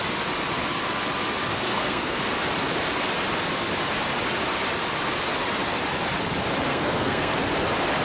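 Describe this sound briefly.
Cinequeen FPV quadcopter's motors and propellers in flight, heard from the onboard camera: a loud, steady rush of prop wash and air with a thin motor whine that wavers slightly with throttle.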